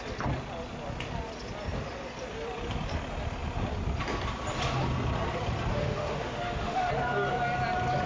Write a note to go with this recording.
easter morning, a local brassband on tour through the small villages around, playing some trad. tunes. recorded apr 12th, 2009.